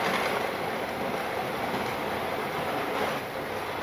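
Model railway train running on its track: a steady whirring and rumbling of the motor and wheels on the rails.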